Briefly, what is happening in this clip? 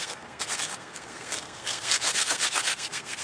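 A paper towel rubbed quickly back and forth over a wire-mesh stove fire grate to wipe off soot.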